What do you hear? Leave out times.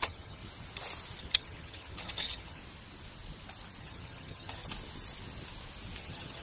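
Steady high-pitched drone of cicadas.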